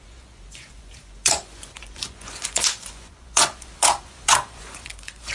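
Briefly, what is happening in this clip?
Thick, glossy blue slime being pressed, folded and squeezed by hand, giving sharp, irregular pops and clicks.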